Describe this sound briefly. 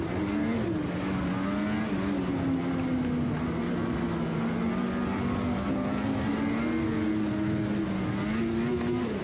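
Snowmobile engine running at trail speed.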